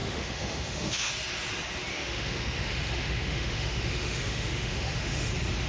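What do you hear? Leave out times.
Small boat's motor running with a steady low rumble, under a hiss of wind on the microphone as the boat moves along.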